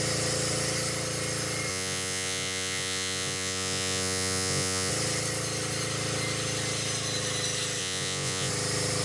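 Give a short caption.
Sawmill band saw running steadily and ripping sengon (Falcataria) boards.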